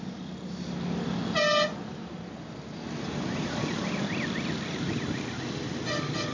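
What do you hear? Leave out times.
Road traffic on a bridge: steady engine and tyre noise.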